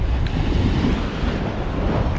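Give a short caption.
Small surf waves washing up on a sandy beach, mixed with wind buffeting the microphone in a steady low rumble.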